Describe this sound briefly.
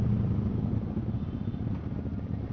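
Motorcycle engine running on the move.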